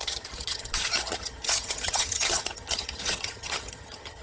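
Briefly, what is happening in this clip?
Foil trading-card pack wrapper being torn open and crinkled by gloved hands.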